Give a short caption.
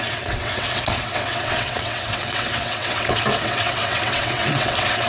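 Wooden spatula stirring and knocking against a wok.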